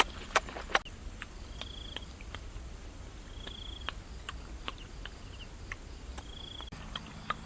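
A few sharp crunching clicks in the first second as grapes are chewed, then quiet outdoor ambience: a faint high, even trill in two long stretches and three short high chirps, with a low hum coming in near the end.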